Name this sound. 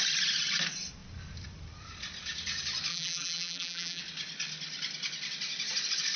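RC car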